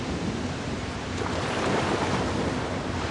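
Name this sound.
waves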